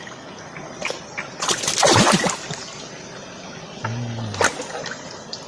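Water splashing and sloshing, with one louder splash about two seconds in.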